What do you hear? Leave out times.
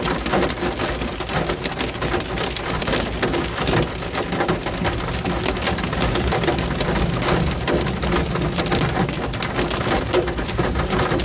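Steady rain falling, with many separate drops hitting a surface over an even hiss and a steady low rumble underneath.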